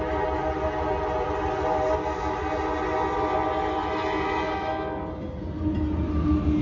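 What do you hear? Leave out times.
Diesel freight locomotive air horn sounding for a grade crossing as the train approaches, in several blasts.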